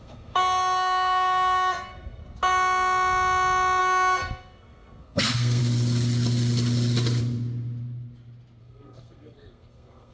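Two long warning-horn blasts, then a sudden high-current electrical arc flash: a loud burst of hissing noise over a deep electrical buzz that lasts about two seconds and then dies away.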